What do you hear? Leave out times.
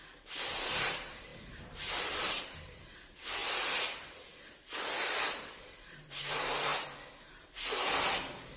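Large latex balloon being blown up by mouth.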